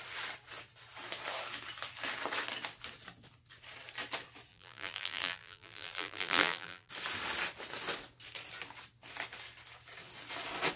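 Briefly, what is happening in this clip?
Aluminium foil wrapping being pulled apart and crumpled by gloved hands: an irregular run of crinkling and crackling.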